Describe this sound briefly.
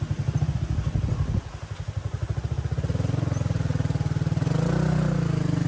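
Motorcycle engine running under load on a rough gravel road, heard from the bike itself, its pitch rising and falling as the rider accelerates and eases off.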